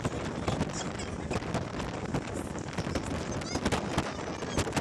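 Wind buffeting the microphone on the open deck of a moving ferry: a loud, steady rush broken by many quick crackles and thumps.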